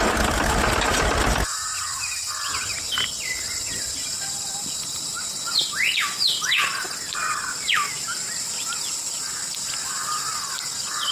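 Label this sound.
tractor engine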